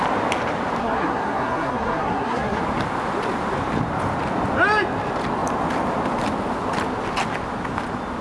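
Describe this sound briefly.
Players' voices calling out across a baseball field over a steady background din.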